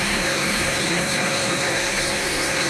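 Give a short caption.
X1-HD toy quadcopter's small electric motors and propellers whining loudly and steadily, heard close up through the drone's own onboard camera microphone.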